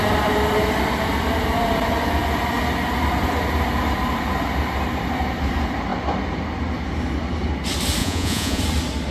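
Electric multiple-unit train running, its rumble slowly fading, with a few steady tones dying away in the first couple of seconds. A short hiss of air about eight seconds in.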